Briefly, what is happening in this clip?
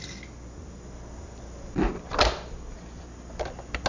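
Plastic toy car-carrier truck being handled.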